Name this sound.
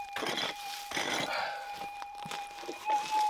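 metal detector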